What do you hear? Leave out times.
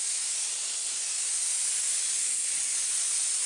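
Compressed-air gravity-feed spray gun spraying primer: a loud, steady hiss of air and atomised paint in trigger pulls.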